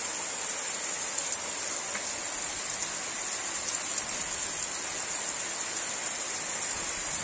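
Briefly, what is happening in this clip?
Heavy rain pouring steadily onto a flat concrete rooftop standing in water, a dense even hiss.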